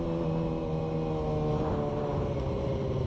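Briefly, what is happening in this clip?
Sport motorcycle engine accelerating in gear, its pitch rising.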